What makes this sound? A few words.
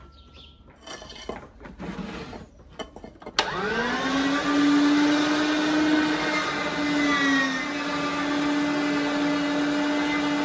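meat grinder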